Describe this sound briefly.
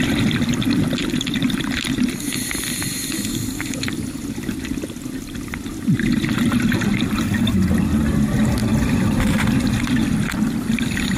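Scuba regulator breathing, heard faintly underwater.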